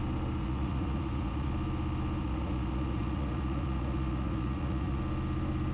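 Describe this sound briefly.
Cabin cruiser's inboard engine idling steadily on its first start-up.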